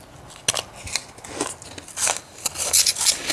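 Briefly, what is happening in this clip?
Close-miked crunching and chewing of crushed and powdery molded ice taken in big bites, along with a wooden spoon digging into the ice in the bowl.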